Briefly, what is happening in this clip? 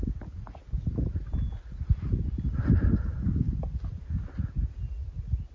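Footsteps of a hiker walking on a dirt trail.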